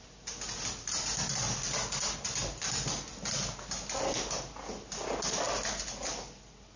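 A Yorkshire terrier and her puppies scuffling in play on a hard floor: quick irregular clicks and scrapes of paws and claws in uneven bursts, dying away near the end.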